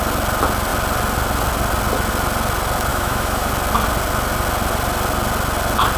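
Steady hum and hiss at an even level, with three faint short clicks: about half a second in, past the middle, and near the end.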